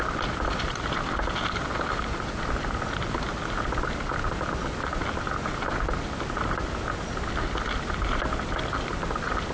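Bicycle tyres rolling over loose gravel: a steady crunching hiss broken by many irregular sharp clicks and rattles from stones and the bike.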